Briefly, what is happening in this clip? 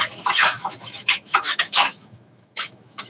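Paper cutouts being handled and rubbed against each other.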